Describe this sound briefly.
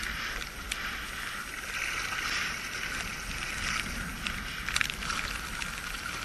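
Water lapping and splashing against a kayak hull, with scattered small splashes from the paddle and a low wind rumble on the microphone.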